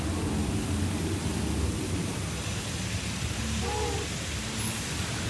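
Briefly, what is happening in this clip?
Steady outdoor rushing noise with a low rumble, the kind wind makes on a phone microphone, with faint distant voices now and then.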